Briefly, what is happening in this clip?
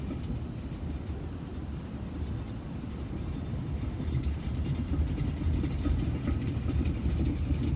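Wind buffeting the microphone: a low, gusty rumble.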